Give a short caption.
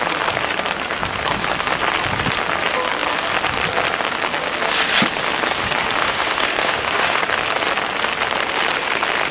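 Steady rain falling, many small drop ticks pattering over an even hiss.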